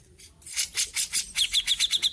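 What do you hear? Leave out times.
Cucak jenggot (grey-cheeked bulbul) calling in fast chattering trills.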